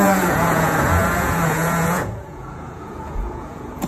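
Electric stick blender motor running under load in a thick, fermented grated-soap base, its pitch wavering as it labours, then cutting off suddenly about two seconds in. The blender burns out and smokes over this batch.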